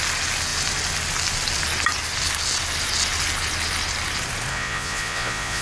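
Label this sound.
frying food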